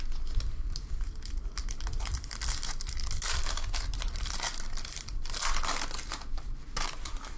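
Foil baseball card pack wrapper being torn open and crinkled by hand, an irregular crackling with louder rips about three and a half and five and a half seconds in.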